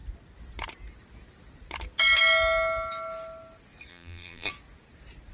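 Metal cookware struck once, giving a clear bell-like ring that fades over about a second and a half, with a few light clicks and taps before and after it.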